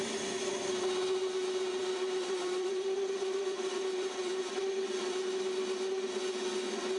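Metal lathe grooving a spinning workpiece with a parting tool: a steady pitched whine over the cutting noise, beginning as the tool bites. The whine is the tool chattering in the cut.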